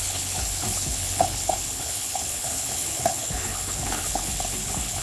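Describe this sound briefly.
Sliced onions sizzling steadily in hot oil and butter in a saucepan, as a wooden spoon stirs them and now and then knocks against the pan.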